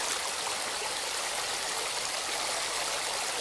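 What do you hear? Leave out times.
Shallow rocky stream rushing over and between rounded stones in a small cascade: a steady hiss of running water.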